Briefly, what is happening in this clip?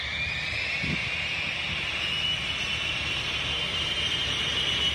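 Airliner jet engines spooling up, heard from inside the cabin.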